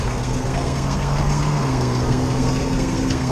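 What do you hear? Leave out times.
Water steadily trickling and splashing down a small rock waterfall into a garden pond.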